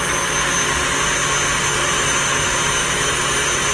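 KitchenAid Custom Metallic tilt-head stand mixer running steadily at an even pitch, its motor kneading a soft whole-wheat bread dough in a glass bowl.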